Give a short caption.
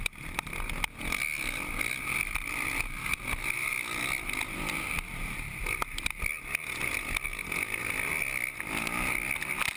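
Motocross dirt bike engine at race pace, picked up by a camera mounted on the bike, its pitch rising and falling as the throttle opens and closes, with wind on the microphone and frequent knocks from the bike bouncing over the rough track.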